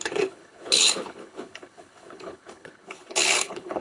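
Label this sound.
ratchet wrench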